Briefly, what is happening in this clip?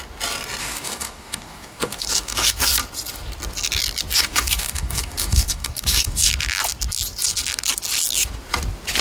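Rubbery Plastidip coating being peeled and rubbed off a hard plastic RC truck body shell.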